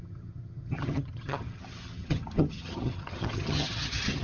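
A low, steady engine idle hum that breaks off about halfway, with a few knocks and rustles as someone climbs into the driver's seat of a side-by-side off-road vehicle.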